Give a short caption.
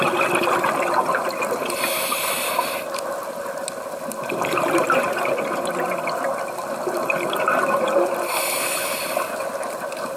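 Scuba diver breathing through a regulator underwater.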